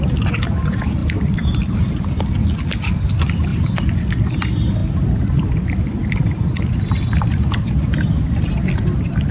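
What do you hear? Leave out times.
Puppies eating boiled rice and chicken from a steel bowl, with irregular wet smacking and clicking of chewing and lapping. A low steady rumble runs underneath.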